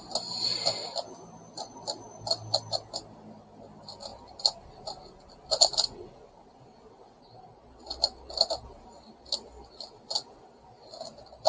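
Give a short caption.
Plastic megaminx (twelve-sided twisty puzzle) being turned in the hands: irregular clicks and clacks of its faces snapping round, with a few louder clacks now and then.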